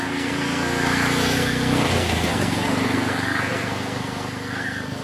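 A motor vehicle's engine running with a steady drone; it grows louder over the first two seconds, then slowly fades.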